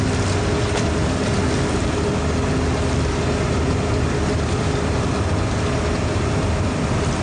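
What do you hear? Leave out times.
Cruise ship's engine and machinery drone as she passes close by.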